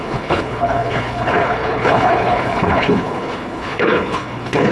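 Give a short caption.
Stunt scooter knocking against a carpeted floor during tricks.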